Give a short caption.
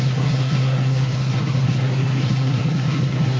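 Class 68 diesel locomotive's Caterpillar V16 engine working under power.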